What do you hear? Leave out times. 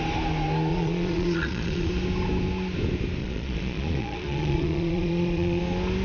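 Big-turbo Mk7 Volkswagen Golf R's 2.0-litre turbocharged four-cylinder driven hard around autocross cones. The engine note climbs and drops again and again as it accelerates, shifts and lifts off, with a high whistle rising and falling over it.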